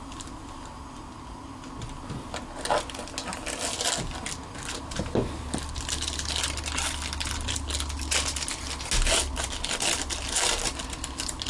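Foil wrapper of a trading-card pack crinkling and tearing as it is opened by hand, faint. Quiet at first, then irregular crackles from about two and a half seconds in, a few sharper ones near the end.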